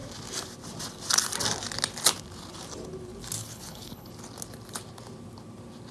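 Rustling and crinkling of material being handled, with scattered sharp clicks. It is busiest and loudest about one to two seconds in, then thins to occasional faint ticks.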